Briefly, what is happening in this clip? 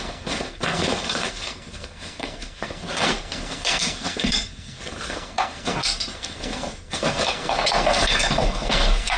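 Fabric carrier cover rustling as it is pulled down over a folded wagon.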